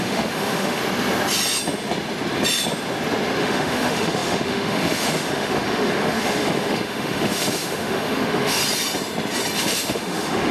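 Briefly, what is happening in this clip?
Passenger train coming up and running past close by.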